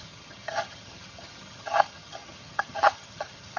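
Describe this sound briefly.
Broad-bladed kitchen knife chopping through stalks onto a wooden cutting board.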